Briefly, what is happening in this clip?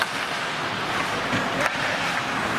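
Ice hockey play: a steady wash of skates scraping and carving the ice, with a few sharp knocks of sticks on the puck.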